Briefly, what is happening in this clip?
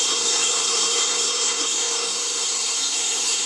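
A few light knocks of a spatula stirring in a plastic pitcher.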